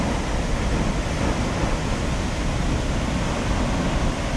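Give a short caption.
Large waterfall pouring down a rock face into a gorge: a loud, steady rushing that does not change.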